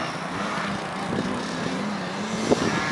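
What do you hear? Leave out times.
Small 50cc two-stroke youth dirt bike engines, such as a KTM 50, revving on a motocross track, their buzzing pitch rising and falling as the riders accelerate and back off.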